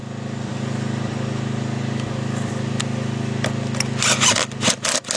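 Cordless impact driver fastening the L-foot to a roof mount in a quick run of short bursts, about five a second, in the last two seconds, over a steady low hum.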